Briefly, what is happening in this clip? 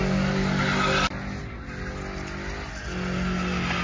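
Pickup truck engine held at high revs, rising and falling, while its rear tyres spin and squeal in a smoky burnout.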